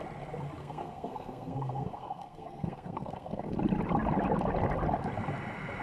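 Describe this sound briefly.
A scuba diver's exhaled breath bubbling out of the regulator, heard underwater.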